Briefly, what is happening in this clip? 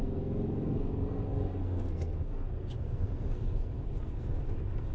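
Engine and road noise inside the cab of a moving Fiat Ducato van, heard as a steady rumble.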